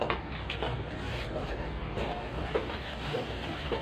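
Thin plastic bag crinkling and rustling in short, irregular crackles as a bag of rice is handled and opened, over a steady low background rumble.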